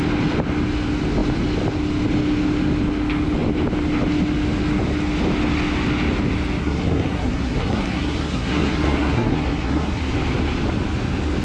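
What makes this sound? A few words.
ferry engine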